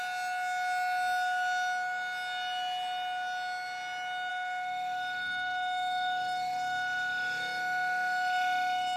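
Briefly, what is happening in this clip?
Pole-mounted outdoor tornado warning siren sounding a loud, steady tone during a test, holding one pitch without wailing while its loudness slowly swells and fades.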